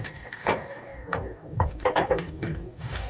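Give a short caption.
Hands moving bundled power-supply cables and plastic connectors inside a steel desktop computer case: scattered clicks, knocks and rustles.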